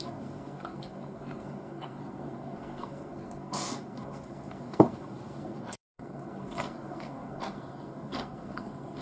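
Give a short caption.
Close-miked chewing and small mouth clicks of a person eating grilled hokke and rice, with scattered light ticks of chopsticks against dishes.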